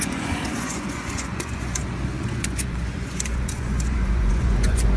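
Low rumble of road traffic, with a vehicle growing louder over the last couple of seconds. Over it come light, scattered metallic clicks from an ice-cream scoop against the metal tub.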